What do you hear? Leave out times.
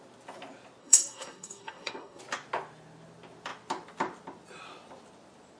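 Irregular metallic clinks and knocks of hand tools against parts in a VW Golf Mk4's engine bay while the air-conditioning system is being removed.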